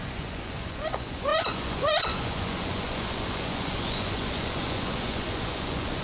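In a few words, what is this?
wood duck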